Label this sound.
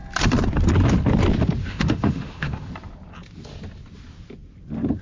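fish splashing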